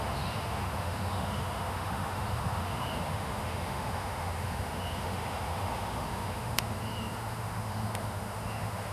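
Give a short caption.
Outdoor ambience: a steady low hum under faint, scattered high bird chirps.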